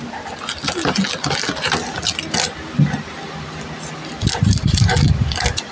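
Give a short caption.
Trading cards and foil booster packs being handled: scattered crinkles, rustles and light clicks as the cards are shuffled and a new pack is pulled from a cardboard display box.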